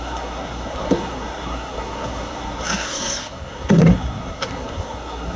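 A wooden wall frame being handled and set down on a plywood deck: a light knock, a brief squeak, then a heavy wooden thump about three and a half seconds in.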